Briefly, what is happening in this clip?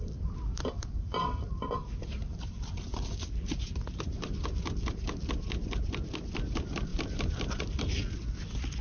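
Small wood-and-reed fire crackling under a steel pot.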